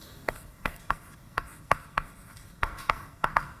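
Chalk writing on a blackboard: a run of short, irregular taps and scratches, a few each second, as the letters are written.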